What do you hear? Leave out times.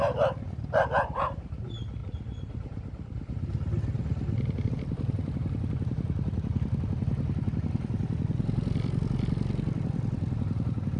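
Motorcycle engine running steadily at low revs.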